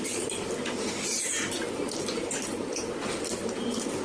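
Forks scraping and clicking against plates while noodles are eaten quickly, with scattered light clinks over a steady background hum.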